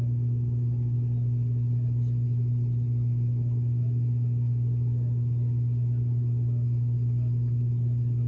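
Cabin drone of an ATR 72-600's Pratt & Whitney PW127 turboprops and six-blade propellers, heard from a forward seat near the propeller plane: a loud, steady low propeller hum with a fainter overtone above it over a rumbling engine noise.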